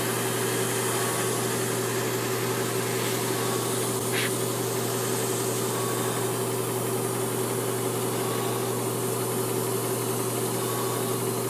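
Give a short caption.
Airbrush compressor running steadily with a constant hum, set to about 24 psi, under the hiss of an airbrush spraying primer.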